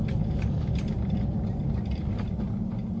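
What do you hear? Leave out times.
Vehicle cabin noise while driving slowly on a paved road: a steady low rumble of engine and tyres, with faint scattered ticks.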